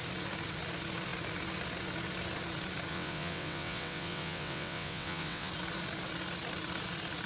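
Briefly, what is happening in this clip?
Band sawmill blade running and sawing through a trembesi (rain tree) log: a steady high whine over a low motor hum.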